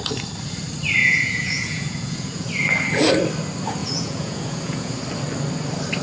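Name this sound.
monkey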